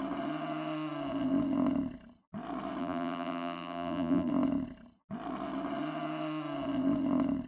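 Buffalo calling: one drawn-out, deep, bellowing call repeated three times in identical copies. Each call lasts about two and a half seconds, with short gaps between them.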